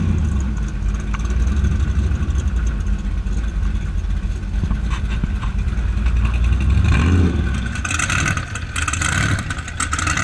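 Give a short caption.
Small-block Chevrolet V8 (a 400 destroked to 377 cubic inches) in a 1964 Chevrolet Impala drag car, running as the car rolls slowly.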